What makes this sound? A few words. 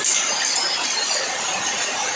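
rain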